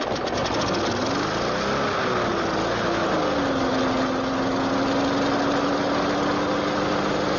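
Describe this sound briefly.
Briggs & Stratton 3.75 HP single-cylinder lawn mower engine running on straight paint thinner. Just after starting, its speed surges up and down.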